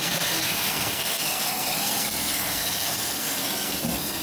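Corded electric drill running steadily, its bit boring into a wooden plank wall, with a faint motor whine that wavers slightly in pitch.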